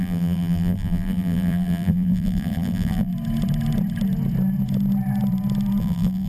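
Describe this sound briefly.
Harley-Davidson V-twin engine running steadily under way at city-traffic speed: a loud, even low rumble of engine pulses.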